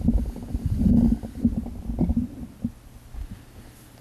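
Handling noise at a wooden lectern: a run of low, muffled thumps and bumps as a book is moved about, loudest about a second in and dying away after about three seconds.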